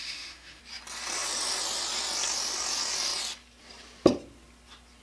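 Aerosol can of WD-40 Specialist PTFE dry-film lubricant spraying in one steady hiss lasting about two and a half seconds. A single sharp knock follows about a second after the spray stops.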